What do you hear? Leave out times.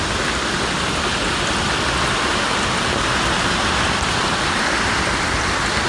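Steady rain falling and pattering on a wet deck.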